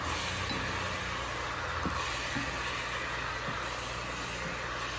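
Water boiling in a pan around longganisa sausages: a steady bubbling hiss that starts suddenly, with a brief click under a second in. The sausages are being boiled through in the water before they fry in their own fat.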